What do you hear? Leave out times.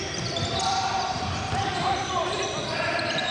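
A basketball bouncing on a hardwood gym floor during play, with players' voices calling out, all echoing in a large gym.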